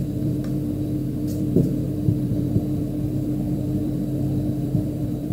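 A quiet, steady low hum, with one faint tap about one and a half seconds in.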